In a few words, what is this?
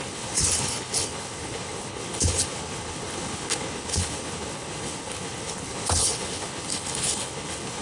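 knock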